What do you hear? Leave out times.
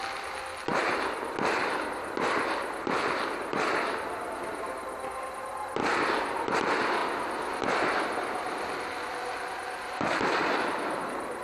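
Aerial firework shells bursting at a distance.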